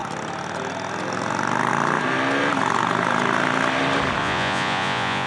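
KTM RC sport bike's single-cylinder engine pulling away and accelerating, its pitch rising and getting louder about one and a half seconds in, with wind noise from riding.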